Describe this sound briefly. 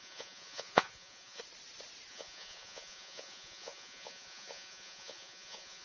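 Cleaver chopping green onions against a bamboo tube.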